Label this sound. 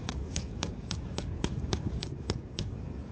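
boxing punches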